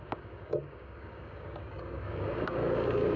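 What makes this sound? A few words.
vehicle engine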